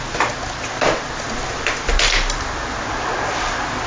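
Maltese puppies scuffling and wrestling on a balcony floor: a few light knocks and scuffs, the sharpest about a second in and a longer one just after two seconds, over a faint steady hiss.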